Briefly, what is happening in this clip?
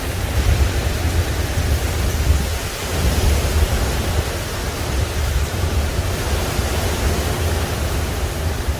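Storm wind from Hurricane Ian blowing through trees, with a steady low rumble of wind buffeting the microphone.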